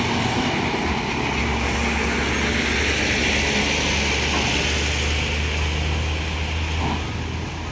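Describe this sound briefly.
Heavy diesel engine rumble of dump trucks and excavators.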